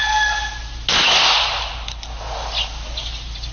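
A rooster crows at the start, then a single handgun shot goes off about a second in, a sharp crack with a short echo that is the loudest sound.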